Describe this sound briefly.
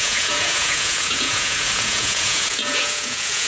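Food frying in hot oil in a wok while a metal spatula stirs and scrapes, giving clicks against the sizzle.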